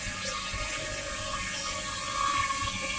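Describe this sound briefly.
Tello toy quadcopter's four small propellers and motors whirring steadily as it hovers and flies slowly, a continuous buzzing hiss with a layered whine.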